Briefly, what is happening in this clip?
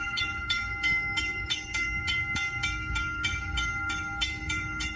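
Lift-bridge warning bell ringing without pause.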